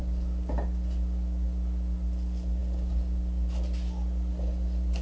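A steady low electrical hum, with a few faint soft scrapes and taps as a hand spreads wood glue over the end-grain blocks.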